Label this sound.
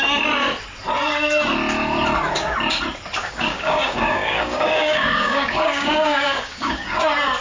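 pig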